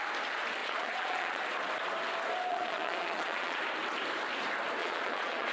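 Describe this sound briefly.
An audience of schoolchildren clapping in steady applause as a dance number ends.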